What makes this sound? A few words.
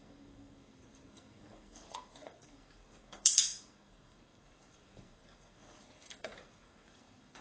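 clicker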